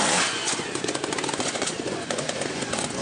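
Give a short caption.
Trials motorcycle engines revving in repeated short bursts, pitch rising and falling sharply as the bikes are driven up a steep dirt and rock section.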